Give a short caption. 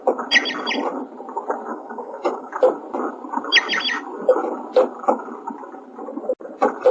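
House finch nestlings begging while a parent feeds them.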